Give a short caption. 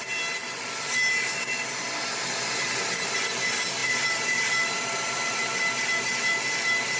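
CNC router spindle running a 3/8-inch compression spiral bit through a wooden dashboard panel, a steady machining noise with a high whine, over the dust extraction.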